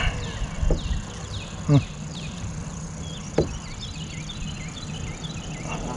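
Small birds chirping over and over in the background over a low steady hum, with a few sharp knocks, the loudest about one and a half seconds in.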